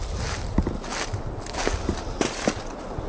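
Footsteps crunching through dry leaves and pine needles on a forest floor, with irregular steps a few times a second.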